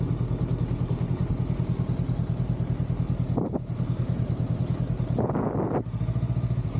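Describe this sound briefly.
Honda Rebel 500's parallel-twin engine running steadily at low road speed, heard close up from the bike.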